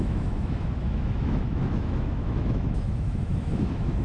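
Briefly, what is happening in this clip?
Car driving along a sand beach: a steady low rumble of the car's running noise mixed with wind buffeting the microphone.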